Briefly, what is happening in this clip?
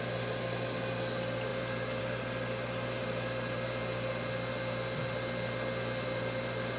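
Steady hum with a hiss of water running through a hot-water boiler's piping as the system refills and its pressure builds.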